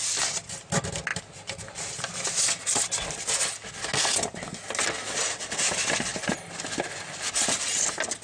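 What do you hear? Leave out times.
Sheet of tissue foil paper crinkling and rustling as it is folded and creased by hand, in irregular crackles with a few short pauses.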